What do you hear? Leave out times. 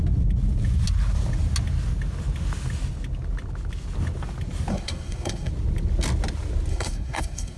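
Inside a moving Toyota car: a steady low rumble of engine and road noise.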